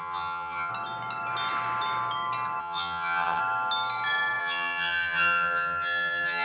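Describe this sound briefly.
Simulated wind chimes from an iPhone app: metal tubes struck again and again at random, each note ringing on and overlapping the others.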